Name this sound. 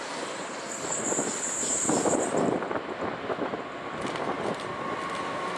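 freight train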